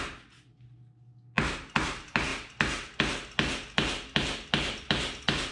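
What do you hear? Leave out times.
Hammer pounding a wood block down on a rust-seized piston of a 1944 Ford flathead V8, to free the stuck engine.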